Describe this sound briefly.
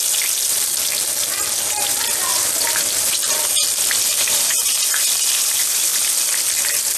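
Flour-dredged rabbit pieces frying in hot oil in a cast-iron skillet.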